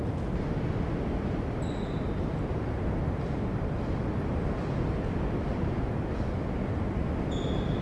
Puerto Percy, Región de Magallanes y de la Antártica Chilena, Chil - storm log - abandoned sport hall
Puerto Percy, abandoned sports hall, wind SW 8km/h
Campamento Puerto Percy, build by the oil company ENAP in 1950, abandoned in 2011.